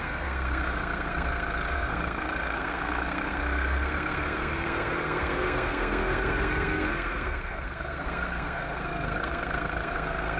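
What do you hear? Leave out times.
Superkart engine heard from on board at racing speed, revving up along the straights and dropping back off the throttle into the corners, over and over.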